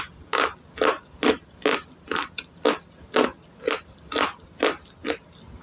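Mouthfuls of raw green vegetable salad being chewed close to the microphone: steady crisp crunching, about two bites a second.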